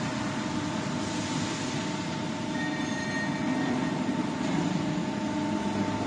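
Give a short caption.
Continuous fryer's electric motors running: a steady machine hum with several held whining tones.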